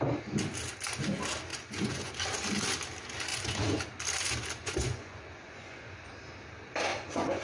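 Aluminium foil parcels crinkling and crackling in irregular bursts as hands press and settle them on a wire rack in a pot. The crackling stops about five seconds in, with one more short burst near the end.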